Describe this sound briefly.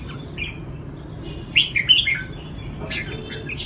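Red-whiskered bulbuls singing competitively.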